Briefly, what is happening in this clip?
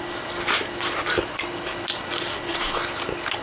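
Fried chicken being bitten and chewed close to a microphone: irregular crisp crunches of the fried coating, a few sharper than the rest.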